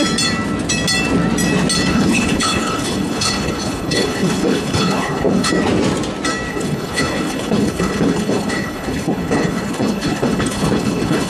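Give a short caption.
Passenger railroad cars rolling along the track, heard from on board. A steady low rumble runs under irregular clicks and knocks from the wheels and the car rattling, with short faint high-pitched squeals now and then.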